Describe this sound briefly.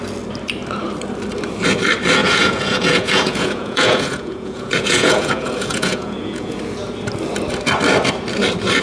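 A steak knife sawing back and forth through a breaded country fried steak, the blade scraping and clicking against the dish beneath in quick irregular strokes, with a few sharper clacks.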